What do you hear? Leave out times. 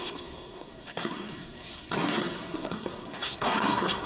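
Tennis balls struck by rackets in a rally in an indoor tennis hall: four sharp pops, each hit ringing on in the hall's echo.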